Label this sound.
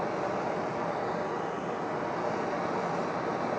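gas torch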